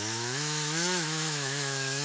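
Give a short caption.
Stihl 018 two-stroke chainsaw cutting through small logs. The engine pitch drops repeatedly as the chain loads in each cut and climbs back when it clears.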